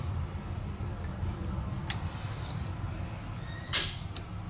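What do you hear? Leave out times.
Metal GPS mount and plate being handled on a bench vise: a few sharp clicks and scrapes.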